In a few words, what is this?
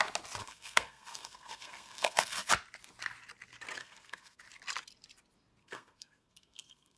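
blister pack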